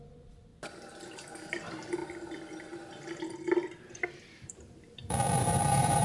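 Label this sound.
water tap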